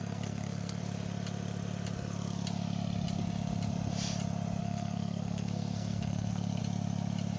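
Small tractor's engine running steadily at idle.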